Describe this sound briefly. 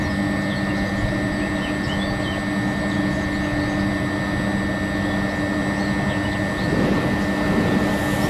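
Steady electrical hum of a parked SBB EuroCity electric train, with small birds chirping throughout.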